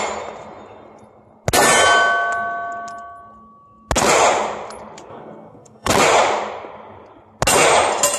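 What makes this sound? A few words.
gunshot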